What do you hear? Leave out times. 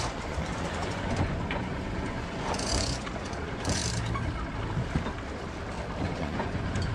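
Sport-fishing boat's engine running steadily, a continuous low hum, with short rushes of hiss a few times.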